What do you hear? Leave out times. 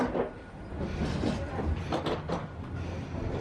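People walking through a jet bridge: a steady low rumble from the walkway, with scattered knocks and clatter as it takes their steps.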